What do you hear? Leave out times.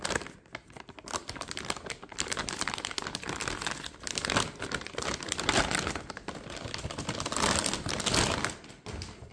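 Clear plastic bag crinkling and rustling as it is torn open and pulled off a car stereo head unit.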